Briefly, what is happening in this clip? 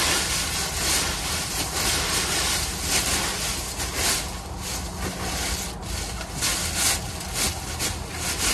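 Dry fallen leaves rustling as a garden fork digs into a leaf pile and stirs and tosses them, in uneven strokes.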